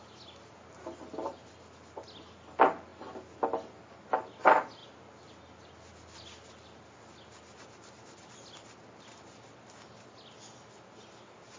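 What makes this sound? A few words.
wooden boards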